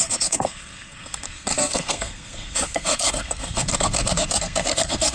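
A hand-held fish scraper rasping over the skin of pomfret pieces in quick repeated strokes, with a pause of about a second near the start.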